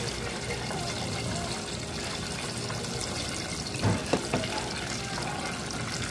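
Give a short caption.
Chicken wings deep-frying in a pot of hot oil, a steady sizzle, with a few sharp knocks as metal tongs turn the wings and lift them out.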